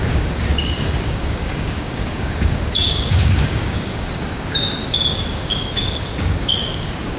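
Sports shoes squeaking on the indoor court floor as handball players run, turn and stop: a string of short, high chirps, with a few dull thumps of footfalls or the ball.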